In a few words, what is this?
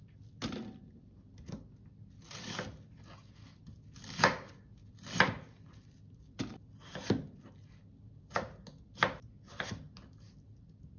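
knife chopping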